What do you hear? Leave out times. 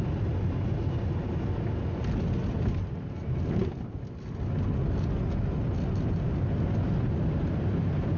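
Cabin noise of a Boeing 737-800 airliner on its landing rollout.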